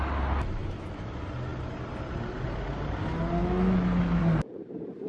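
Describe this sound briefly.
City street traffic noise, changing abruptly several times.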